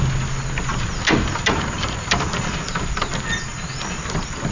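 Wooden planks of a cable suspension footbridge knocking and rattling underfoot as people walk across it, with scattered sharp knocks, the loudest about a second in.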